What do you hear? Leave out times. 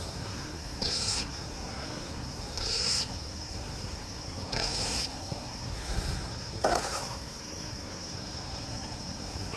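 Insects chirring steadily in one high-pitched drone. A few brief scrapes and rustles break through.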